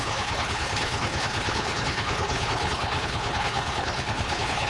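A boat's engine running steadily with a fast, even low throb, under a constant rushing hiss.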